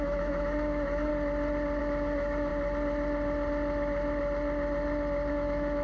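John Deere 750J crawler dozer's six-cylinder diesel engine running at a steady speed shortly after a cold start at −21 °C, a constant hum with a steady tone over the low rumble.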